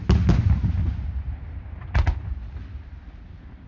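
Aerial firework shells bursting high overhead. Several sharp bangs come in the first half second and two more about two seconds in, each followed by a long, low rolling echo that fades out.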